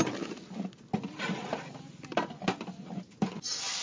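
Clatter and knocks of metal against a large cooking pot. About three seconds in, this switches abruptly to a steady hissing rush as dry yellow mung lentils pour from a steel bowl into the big metal pot.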